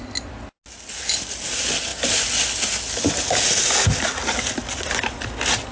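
Hands packing a small order: packaging crinkling and rustling, with light knocks and one louder low thump about three and a half seconds in.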